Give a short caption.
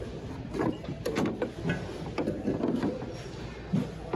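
Ceramic and glass items clinking and knocking against each other and the plastic bin as they are handled, in a string of separate sharp clinks. These sit over a steady background hum.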